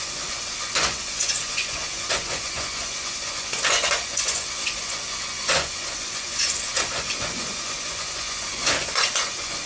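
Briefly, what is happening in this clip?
LEGO Technic axle sorter running: hard plastic parts click and clatter at irregular intervals, sometimes in short bursts, over a steady high hiss.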